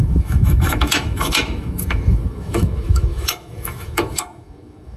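A pickup tailgate's support cable being fitted onto its stud: a run of sharp metal clicks and light knocks, stopping about four and a half seconds in.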